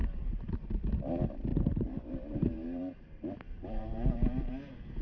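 Dirt bike engine revving up and down under changing throttle, with frequent knocks and clatter throughout and one sharper knock about three and a half seconds in.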